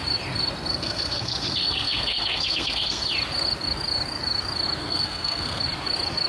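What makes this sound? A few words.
insects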